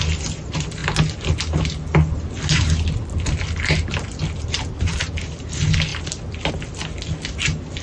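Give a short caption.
Silicone spatula stirring a soft butter, sugar and spice mixture in a ceramic bowl: faint, irregular scraping strokes against the bowl.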